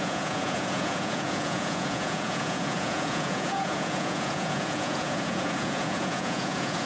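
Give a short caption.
Heavy rainstorm: a steady, dense hiss of pouring rain.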